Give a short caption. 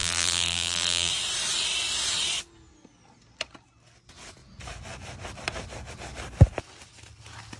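Pressure washer spraying an RV's lower side panel and an aluminium trailer wheel and tyre: a loud, steady hiss of water.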